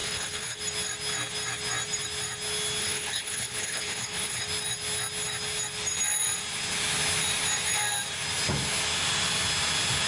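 Dremel rotary tool running with a grinding bit against the steel teeth of a dull hole saw, squaring their faces to sharpen them: a steady motor whine over a hissing grind.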